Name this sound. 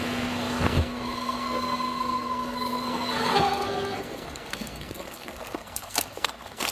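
car door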